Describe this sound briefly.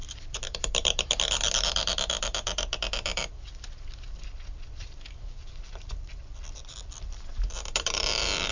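Adhesive pull tab peeling off a 16-inch MacBook Pro battery as it is wound around metal tweezers.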